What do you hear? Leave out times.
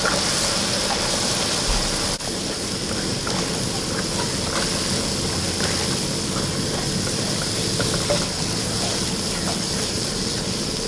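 Curry paste frying in hot oil in a wok, sizzling while a spatula stirs it.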